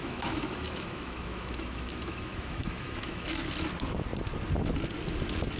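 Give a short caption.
Bicycle rolling over concrete footpath and a road crossing.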